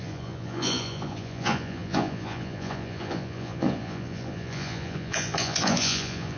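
Scattered light clicks, taps and scrapes as a plastic trim tool pries the rubber seal and glass headlight cover off a Jaguar E-Type's headlight scoop, with a cluster of sharper clicks about five seconds in and a rising scrape near the end. A low steady hum runs underneath.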